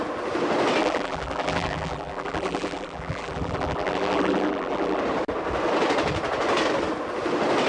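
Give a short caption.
Stainless-steel Amtrak passenger cars rolling past close by, their wheels clattering rhythmically on the track over a continuous rumble that swells and fades as each car goes by.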